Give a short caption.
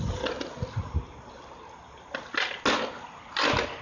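Skateboard rolling over asphalt.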